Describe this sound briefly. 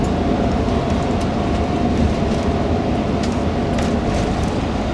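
Steady engine and road noise inside a moving tour coach at cruising speed.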